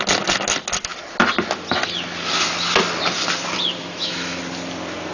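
Hand ratchet clicking rapidly while loosening a 9 mm nut on the car's plastic engine undershield, then a few separate clicks and knocks of the tool. Birds chirp faintly in the background.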